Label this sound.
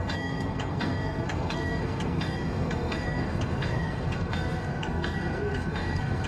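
locomotive bell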